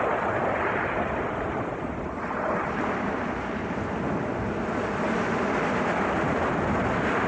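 Small sea waves washing up onto a sandy beach, a rushing surge about half a second in and a louder one near the end.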